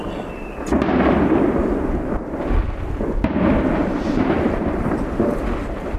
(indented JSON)
{
  "title": "Gladwin Rd, Colchester, UK - New Years Eve Ambience, 2018-19",
  "date": "2018-01-01",
  "description": "Recording from my friends balcony in a street in Colchester, listening to the fireworks and people singing in the surrounding gardens etc. Recorded with Mixpre6 and USI Pro - original recording was 2 hours long but I decided to cut to the main part, as the rest was just silence or distant talking",
  "latitude": "51.88",
  "longitude": "0.88",
  "altitude": "38",
  "timezone": "GMT+1"
}